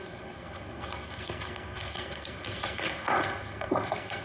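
Oracle/tarot cards being handled on a table: a series of light, irregular taps and flicks, with one sharper tap about three seconds in.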